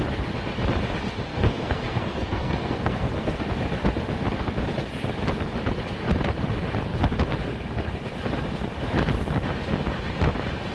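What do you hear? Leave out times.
Passenger train running on the rails, wheels clattering.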